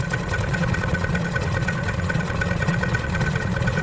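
Sewing machine running steadily at speed, its needle pounding up and down in a fast even rhythm while sewing free-motion running stitch (granite stitch) into fabric held in an embroidery hoop.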